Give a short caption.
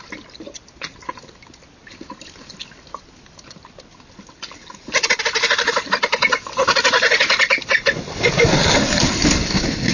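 Cinereous vulture bathing in a shallow rock pool, its wings beating and splashing the water.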